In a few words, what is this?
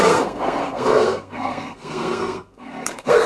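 tiger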